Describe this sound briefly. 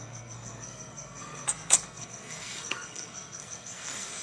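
A steady, high-pitched chirping that repeats in quick even pulses, over a low hum.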